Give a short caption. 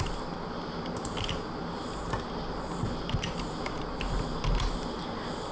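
Computer keyboard and mouse clicking.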